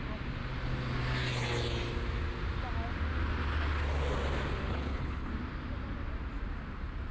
cologne, maybachstrasse, erftstrasse, verkehr an ampel
reger nachmittagsverkehr an stadtausfahrtsstrecke, übergang ampel
soundmap nrw:
projekt :resonanzen - social ambiences/ listen to the people - in & outdoor nearfield recordings
20 September 2008